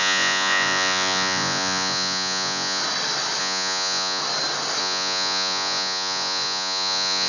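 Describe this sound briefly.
NATO E-3A Sentry AWACS with its four turbofan engines running at taxi power: a steady jet rush with a high whine.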